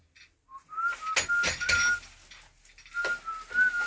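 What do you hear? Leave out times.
A person whistling a few short notes in two brief phrases, after a run of light clinks and knocks like dishes being handled in a kitchen.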